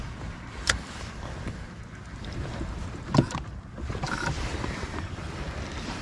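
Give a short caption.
Steady low outdoor background of wind and water around a boat on open water. A few short knocks and clicks stand out.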